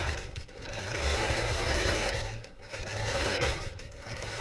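Gammill Statler Stitcher computerized longarm quilting machine stitching: a steady motor hum under the rapid run of the needle, briefly quieter about three times.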